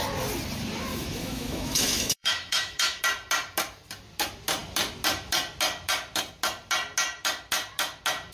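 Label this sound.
hammer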